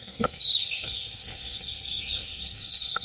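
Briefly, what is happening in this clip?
Small birds chirping and trilling in fast runs of repeated high notes, with a scatter of sharp light taps and clicks.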